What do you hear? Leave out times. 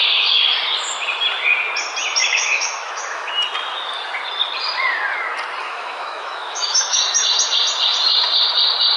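Birds chirping and calling against insects trilling in fast, even pulses.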